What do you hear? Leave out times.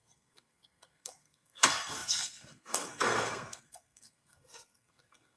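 A person eating: mouth sounds of chewing and slurping rice vermicelli.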